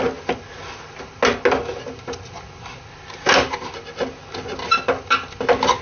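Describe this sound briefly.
Power Mac G5's plastic twin-fan assembly being slid down and fitted into the computer case: plastic scraping and rubbing against the case.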